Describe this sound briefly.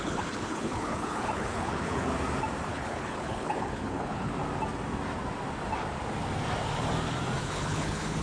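Fire apparatus responding with a siren that slowly wails up and down several times, while a heavy diesel fire truck engine runs past close by in road traffic.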